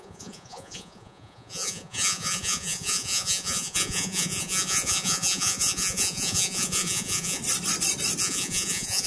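Knife blade ground back and forth on a wet, coarse diamond sharpening plate in rapid, even scraping strokes, starting about one and a half seconds in and stopping at the very end. This is the first coarse grinding to bring out a new edge. Faint water drips come before it.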